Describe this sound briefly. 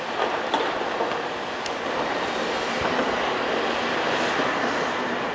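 Demolition of a brick building by a large tracked excavator with a demolition grab: crashing and clattering of breaking masonry and debris over the excavator's steady engine.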